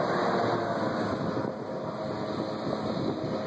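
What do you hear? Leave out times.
Yamaha Exciter jet boat running at speed through a sharp turn: a steady engine whine over a rushing noise.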